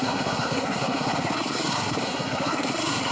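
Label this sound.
motorcycle engine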